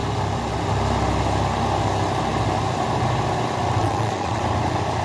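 Small 3-volt DC motor driving a 3D-printed generator's rotor, running steadily.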